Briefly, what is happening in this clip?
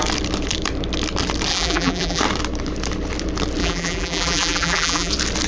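Foil trading-card pack wrappers crinkling and crackling as they are handled and torn open, in irregular crackles.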